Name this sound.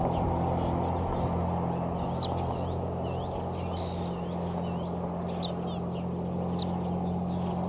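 birds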